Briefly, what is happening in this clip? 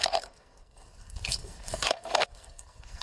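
Dry twigs, brambles and leaves crackling and crunching as someone pushes through dense woodland undergrowth.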